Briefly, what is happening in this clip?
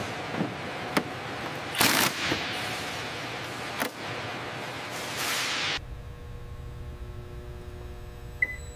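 Hangar work noise.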